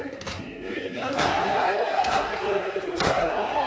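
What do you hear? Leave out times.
Matam.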